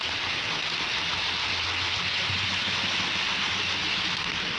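Steady rushing noise of a model train rolling along HO-scale track, heard from a camera car riding on it. A few sharp clicks come from the wheels crossing the track, one pair near the start and a pair near the end.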